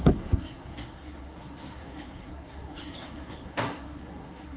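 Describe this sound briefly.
Glass coffee server and ceramic cup being set down on a counter.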